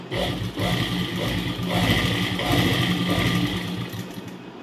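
Sewing machine running and stitching through folded fabric, starting just after the beginning, with a brief break before one second, then a steady run that slows and stops about four seconds in.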